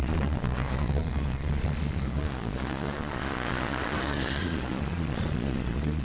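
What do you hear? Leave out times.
Wind buffeting the microphone of a camera mounted on a swinging slingshot-ride capsule.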